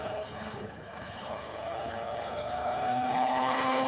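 Engine and propeller of a radio-controlled Edge 540 aerobatic model plane in flight. Its pitch dips about a second in, then rises steadily over the next few seconds as it is throttled up.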